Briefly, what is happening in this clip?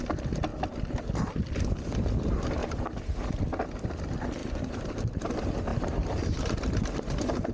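Mountain bike rattling over large loose stones on a rocky trail: a dense run of small knocks and clatter from the wheels, frame and chain. Wind rumbles on the microphone throughout.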